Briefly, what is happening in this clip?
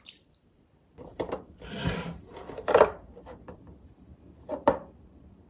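Plastic parts of a cheese maker (yogurt strainer) and a glass cup being handled on a table: scattered knocks, clicks and rubbing as the containers are pulled apart and set down.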